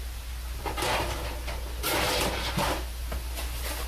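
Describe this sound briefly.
Kitchen items handled on a counter: a string of separate knocks, clatters and clinks of dishes, utensils and containers being picked up and set down.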